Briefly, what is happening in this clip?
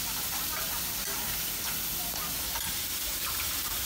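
Whole shrimp frying in a wok.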